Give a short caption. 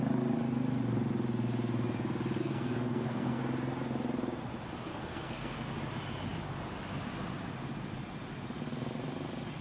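Jet engines of a Thai Airways Boeing 777 airliner running on the runway after takeoff clearance.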